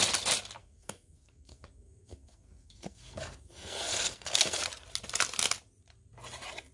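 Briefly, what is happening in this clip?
Lego set packaging being torn open and handled. Several longer bursts of tearing and crinkling are broken up by small clicks and rattles.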